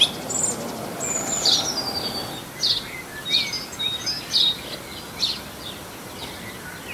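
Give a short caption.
Garden birds singing and chirping.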